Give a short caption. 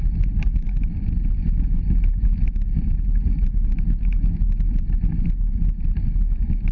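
Bicycle ride heard through a bike-mounted camera: a steady low rumble of wind on the microphone and tyres rolling over a leaf-strewn dirt path, with frequent small clicks and rattles from the bumps.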